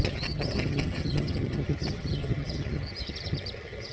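Small birds chirping in quick high-pitched runs, over irregular clacks and a low rumble from an electric locomotive rolling slowly past.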